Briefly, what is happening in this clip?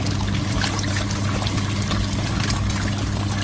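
Companion twin tub portable washing machine on its wash cycle: the wash-tub motor hums steadily while the pulsator churns soapy water and clothes with a sloshing rush.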